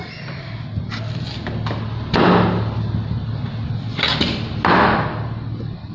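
Cleaver chopping through coconut heart onto a wooden chopping block: a handful of sharp chops, two of them much louder than the rest, with lighter cuts between.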